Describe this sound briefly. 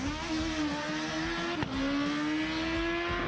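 Drag-racing motorcycle engines revving hard, the engine note sweeping up and down several times.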